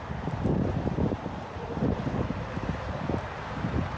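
Wind buffeting the microphone: a low, gusting noise that swells about a second in and again around two seconds.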